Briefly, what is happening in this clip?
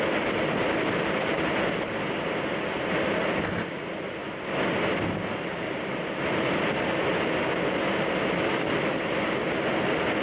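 Steady rushing noise with a low hum on the flight deck of a Boeing 767 taxiing, from its idling engines and air conditioning.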